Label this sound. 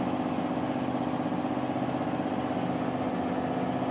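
air compressor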